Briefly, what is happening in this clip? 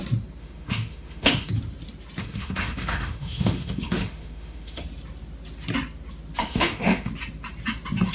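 West Highland white terrier puppies playing, with many short barks and whimpers coming at uneven intervals.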